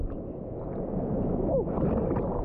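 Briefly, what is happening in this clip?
Rushing water of a waterfall and stream: a steady, noisy wash that changes character at each cut between shots.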